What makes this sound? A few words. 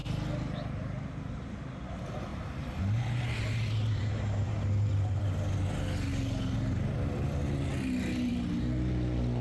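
motorcycle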